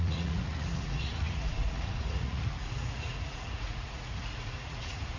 Soundscapes > Nature
Thunder & rain
Recording of a natural thunderstorm featuring distant rumbles of thunder, occasional lightning cracks, and steady rainfall. Self recorded with DJI osmo pocket 2 camera.
rainstorm, thunderstorm, lightning, weather, storm, thunder, rain, field-recording